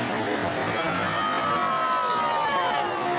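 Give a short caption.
A field of dirt-track race cars running at speed makes a steady, loud engine din.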